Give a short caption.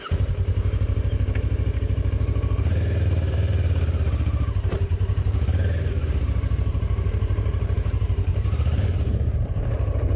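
Kawasaki Versys 650 parallel-twin engine running under load as the bike is ridden off-road, with the revs rising and falling.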